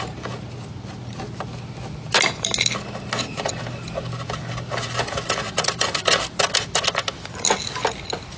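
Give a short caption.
A hand screwdriver turning out the screws that hold an electric scooter's plastic deck platform: irregular small metallic clicks and ticks.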